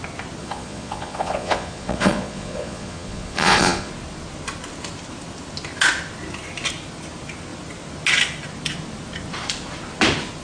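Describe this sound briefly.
Scattered clinks, taps and knocks of containers and utensils against a stainless steel stand-mixer bowl and the worktop as baking ingredients are tipped in, with soft pouring and rustling between.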